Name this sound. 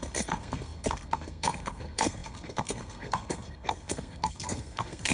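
horse hooves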